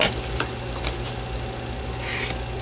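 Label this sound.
marker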